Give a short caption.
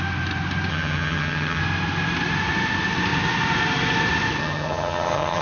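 M270 MLRS tracked launcher driving over grass: its engine and running gear give a low rumble under a steady high whine.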